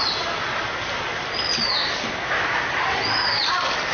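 Prawn curry simmering and sizzling in a pan, a steady hiss. Over it a bird calls three times, each a short high whistle falling in pitch, about every second and a half.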